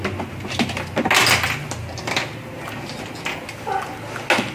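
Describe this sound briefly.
Abyssinian guinea pig munching fresh vegetables: irregular small crisp crunches and clicks of its teeth.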